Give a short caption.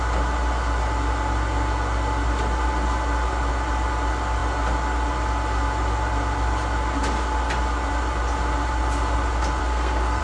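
Steady hum of print-shop machinery with a constant thin whine over a deep electrical drone.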